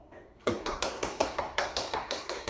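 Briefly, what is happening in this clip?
Tap shoes striking a wooden mat in fast runs of taps (heel drops, shuffles, steps).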